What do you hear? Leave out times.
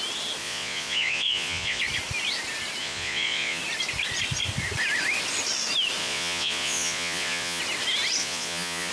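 Dawn chorus of songbirds.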